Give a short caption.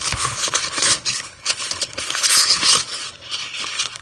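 Origami paper being folded and creased by hand.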